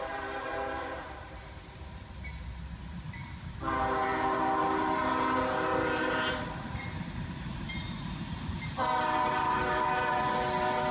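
Freight train locomotive's air horn sounding in long blasts: one dies away about a second in, another starts about three and a half seconds in and holds for nearly three seconds, and a third starts about eight and a half seconds in and is the loudest. Under the horn, the approaching train rumbles low and steady.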